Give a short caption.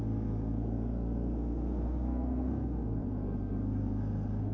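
Motor vehicle engine running in steady city traffic.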